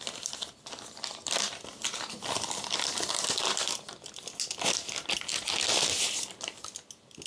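Gift wrapping being torn and pulled off a small box: irregular crinkling and ripping, with louder spells about a second and a half and four and a half seconds in.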